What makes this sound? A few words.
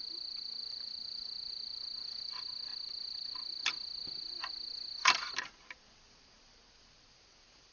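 insect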